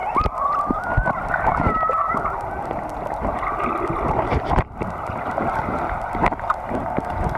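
Swimming-pool water heard through a submerged waterproof camera: a muffled, steady churning and gurgling of water with scattered clicks and knocks.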